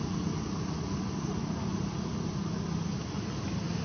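A steady low engine hum over a constant hiss, dropping a little in pitch near the end.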